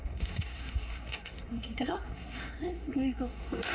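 Light clicks and taps of paper sticker sheets handled on a tabletop, then from about two seconds in a woman's voice humming without words, with one sharp click near the end.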